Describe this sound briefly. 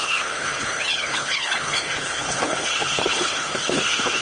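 A cordless drill run in short bursts on screws in wooden set pieces, mixed with knocks and clatter of boards and tools over a steady background noise.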